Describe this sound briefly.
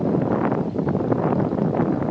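Wind blowing across the microphone: a steady rushing noise with frequent short buffets from gusts.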